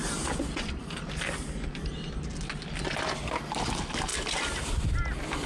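Scattered knocks and splashes as a barramundi is lifted by the line out of the water and swings against concrete steps. A bird gives a few short chirps near the end.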